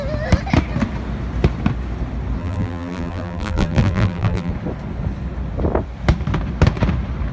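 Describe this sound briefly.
Aerial firework shells bursting: an irregular run of sharp, loud bangs, several close together at times, over a steady low background rumble.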